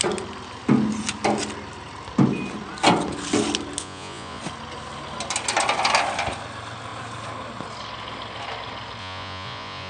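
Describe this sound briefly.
Goats' hooves thumping and knocking on a hollow drum as they jump and scramble on it and it rocks.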